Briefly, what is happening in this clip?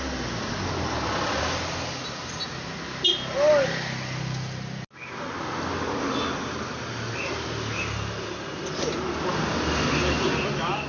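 Street sound of a motor vehicle engine running steadily, with road traffic and indistinct voices.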